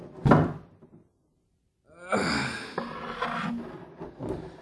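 Clear plastic blister packaging rustling and crinkling as an anime figure is worked free of it, with a sharp rustle about half a second in. From about two seconds in there are a man's breathy gasps of effort.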